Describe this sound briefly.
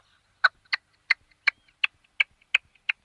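Red-legged partridge calling.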